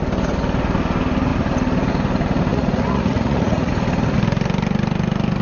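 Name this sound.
go-kart engine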